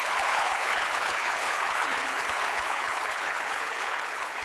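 Large audience applauding, the clapping slowly dying down.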